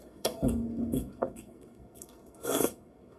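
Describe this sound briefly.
A person eating beefsteak in sauce with a spoon, close to the microphone: chewing and mouth sounds, with the spoon clicking against the bowl and plate at irregular intervals.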